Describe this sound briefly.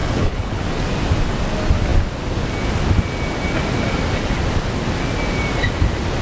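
Wind buffeting a GoPro sealed in its waterproof case: a steady, muffled rushing rumble, heaviest in the low end.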